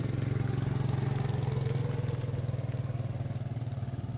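A small engine running steadily with a low, pulsing hum, loudest a second or two in and fading slightly toward the end.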